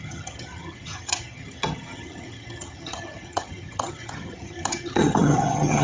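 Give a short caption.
Metal spoon stirring a thick white sauce in a stainless steel saucepan: faint scrapes and light clicks of the spoon against the pan.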